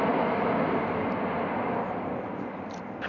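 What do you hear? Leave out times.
Boeing 747SP's four Pratt & Whitney JT9D turbofans at takeoff thrust as the jumbo lifts off.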